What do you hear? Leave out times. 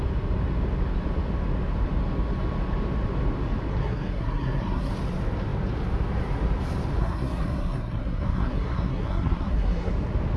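Steady low rumble of a large ferry's engines, with a faint high whine that comes and goes.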